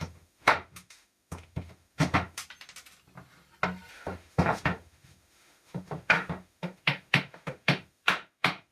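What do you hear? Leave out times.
Hammer blows on a pallet-wood slat.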